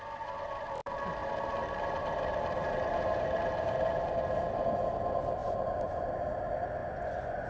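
Film background score: a sustained drone of several steady held tones, with a brief dropout about a second in, growing a little louder over the first couple of seconds.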